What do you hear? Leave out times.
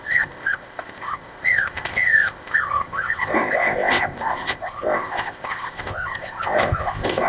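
Several young husky puppies whimpering and yelping.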